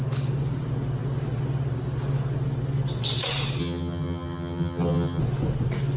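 A glass shop door's floor lock being unlocked: a sharp metallic click about three and a half seconds in, then a dull thud about a second later, over a steady low hum.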